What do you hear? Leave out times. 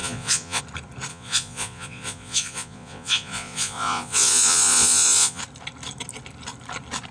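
Close-miked eating of Chapagetti noodles with thin-sliced pork belly.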